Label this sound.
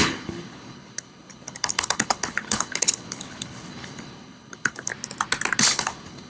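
keyboard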